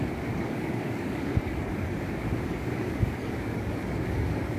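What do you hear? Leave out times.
Debris flow of mud, water and rock rushing down a hillside: a steady, heavy rushing noise.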